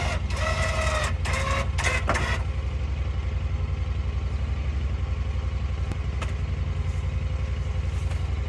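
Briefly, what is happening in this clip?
Honda Pioneer side-by-side's engine idling steadily.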